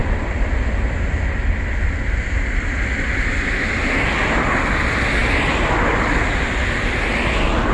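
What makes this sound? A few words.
jet airliner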